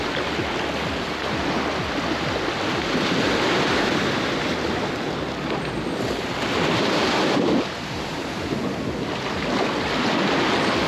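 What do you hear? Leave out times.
Baltic Sea waves breaking on the beach.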